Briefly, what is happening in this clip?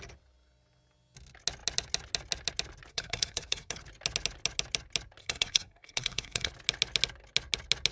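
Typewriter being typed on.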